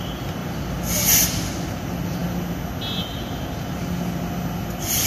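Taiwan Railway EMU900 electric multiple unit pulling out of the station, with a steady running rumble. There are two sharp hisses of air: a short one about a second in, and a longer one from about five seconds in.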